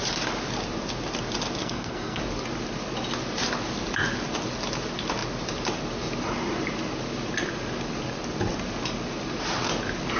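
Brake master cylinder being bench bled: faint, scattered small clicks and ticks, with a couple of short clear plinks, as its piston is worked and the air is bled out of it into the fluid reservoir.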